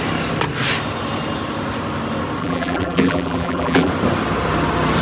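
Wheel-balancing machine spinning a mounted car wheel with a steady hum, with a few sharp clicks and knocks from the wheel and machine.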